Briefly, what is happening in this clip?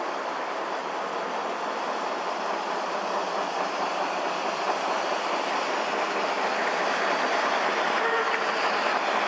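Gauge 1 (1:32 scale) model passenger train running on the track, its coach wheels clicking over the rail joints in a steady clickety-clack.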